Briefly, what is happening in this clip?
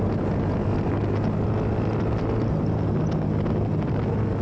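Motorcycle engines running steadily at cruising speed, heard while riding, with wind and road noise over a low, even engine note.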